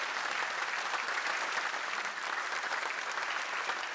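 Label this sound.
applause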